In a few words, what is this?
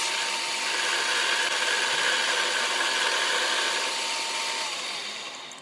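lathe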